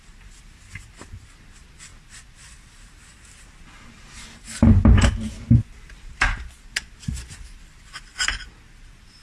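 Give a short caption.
Metal clicks, knocks and scrapes of a car starter motor being handled and taken apart by hand on a workbench, its housing, armature and end cap shifting against each other.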